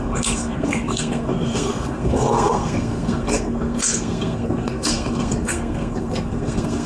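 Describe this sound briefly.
Close-up eating sounds of black fufu (amala) with egusi soup eaten by hand.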